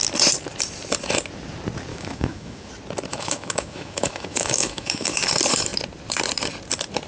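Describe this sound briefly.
Wrapping on a small package being torn open and crinkled by hand, in irregular clusters of crackling.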